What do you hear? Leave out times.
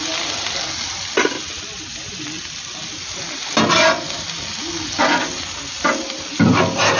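Food sizzling on a flat-top griddle while a perforated stainless-steel spatula scrapes and clacks against the cooktop, scooping up fried potato rounds. The sizzle is a steady hiss, broken by repeated sharp metal scrapes.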